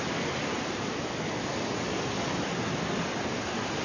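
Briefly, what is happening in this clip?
Surf on a beach.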